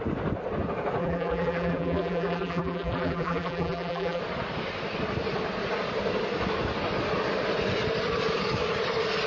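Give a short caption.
Steam locomotive working hard as it hauls a long passenger train past, its exhaust beating and the coaches rumbling over the rails.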